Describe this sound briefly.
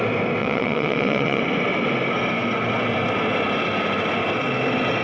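Steady, loud heavy-truck diesel drone from a radio-controlled Scania tractor unit's engine-sound system as the model truck drives slowly.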